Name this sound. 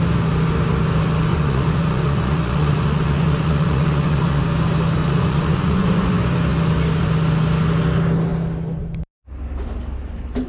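diesel engine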